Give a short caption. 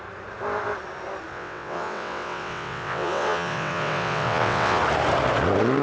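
Two rally cars passing one after the other at full throttle on a gravel stage, each engine rising in pitch through the gears with short drops at each gear change.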